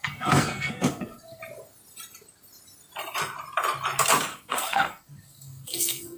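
Knocks and clatter of kitchen items being handled on the counter: a glass sauce bottle set down and a plastic spice container picked up and handled. A sharp knock about half a second in is the loudest, another follows half a second later, and a run of clatter comes about three and a half to four and a half seconds in.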